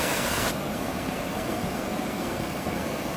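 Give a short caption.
Mountain stream water rushing steadily over a small rocky cascade into a pool.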